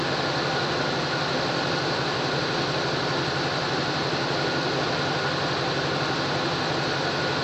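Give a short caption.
Diesel locomotive idling while standing still, a steady engine hum with several constant whining tones above it and no change in pace.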